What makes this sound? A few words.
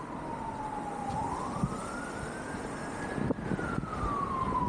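siren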